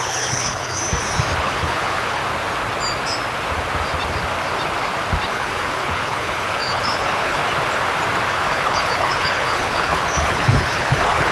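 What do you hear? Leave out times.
Steady rush of creek rapids.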